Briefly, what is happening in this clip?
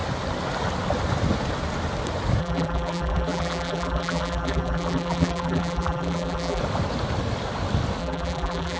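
Muddy river in spate rushing steadily over stones and brush, the sound of floodwater after heavy rain.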